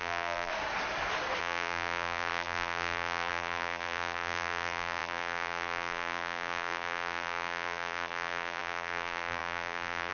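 Theatre audience applauding, a steady sustained ovation of many hands clapping.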